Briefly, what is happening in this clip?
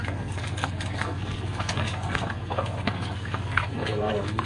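Domestic pigs eating wet slop from a plastic tub: irregular wet slurping and smacking with many short clicks.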